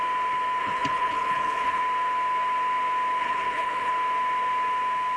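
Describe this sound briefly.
Steady 1 kHz test tone over an even hiss, heard through the Cobra UK75ST FM CB radio as it receives a weak, tone-modulated carrier from a signal generator during receive alignment.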